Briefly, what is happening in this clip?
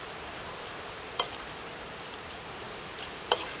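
A metal spoon clinking and scraping against a ceramic bowl while mixing seasoned minced crab meat: about six sharp, irregular taps over a steady background hiss.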